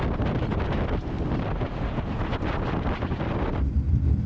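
Wind rushing over a camera mounted outside a moving 1996 Ford F350 pickup, over the low rumble of its 7.3 L Powerstroke diesel and road noise. Near the end the sound switches to inside the cab: a steady low drone of engine and road.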